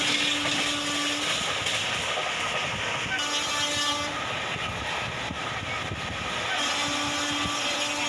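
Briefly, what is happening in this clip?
Express passenger coach running at about 120 km/h: a steady loud rush of wheel, rail and wind noise with a humming tone that drops out and comes back a few times. The coach is continuously hunting (swaying side to side) at this speed, as the uploader's caption has it.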